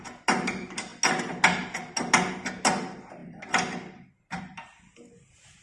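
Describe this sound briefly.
Small metallic clicks from a bolt being turned and threaded by hand into an elliptical trainer's crank arm.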